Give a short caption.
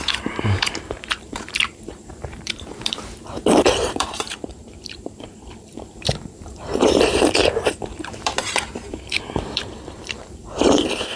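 Close-miked chewing and biting of a person eating rice and curry, with many small clicks and a few louder bursts now and then.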